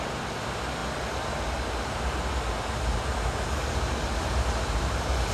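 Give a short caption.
Wind rushing steadily.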